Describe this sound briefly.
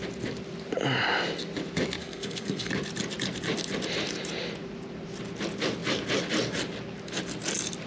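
9-inch serrated SORD fillet knife sawing and scraping through a black drum's tough scales and along its backbone in short, crunchy strokes.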